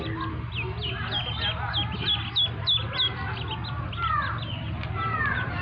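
Many ducklings peeping together, short high falling calls overlapping. A quick run of loud peeps comes near the middle, then a few longer, lower falling calls.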